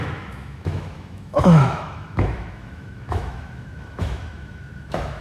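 Footsteps on a tiled floor, a little under one step a second. About one and a half seconds in comes a louder short sound that falls in pitch.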